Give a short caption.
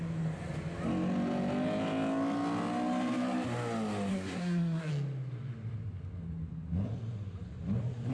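Opel Kadett C Caravan's four-cylinder engine being driven hard through a slalom: it revs up and drops back again and again, its pitch rising and falling several times.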